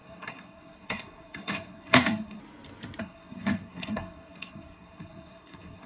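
Plastic clicks and taps of a toilet seat's hinge bracket and plastic bolt being fitted and snapped into place on a porcelain bowl: a string of short, scattered clicks, with one sharper knock a little over two seconds in.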